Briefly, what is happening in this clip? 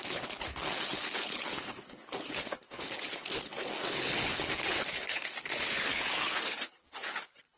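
Clear plastic packaging crinkling and rustling as a vacuum-packed padded baby nest is pulled out of its bag and expands. The crinkling is dense and irregular.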